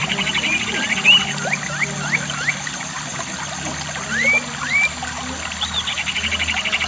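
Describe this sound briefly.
Shallow stream running over rocks, with birds chirping above it.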